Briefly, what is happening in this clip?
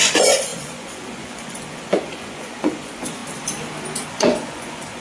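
Steel vessels knocking and clinking as a stainless-steel mixer-grinder jar and steel pots are handled.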